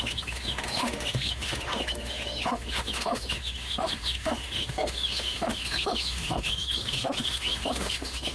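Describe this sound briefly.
Korean native chicken chicks peeping steadily in high chirps, with a few low clucks from the mother hen and many sharp taps of beaks pecking at cabbage and grain feed.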